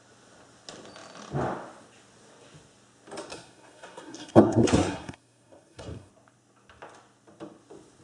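An interior wooden door being handled, with a few separate knocks. The loudest and longest, about half a second, comes about four and a half seconds in.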